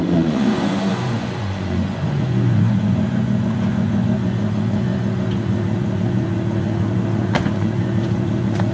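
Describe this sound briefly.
Audi S4's supercharged 3.0-litre V6 through an AWE Track exhaust with non-resonated downpipes, idling after a cold start.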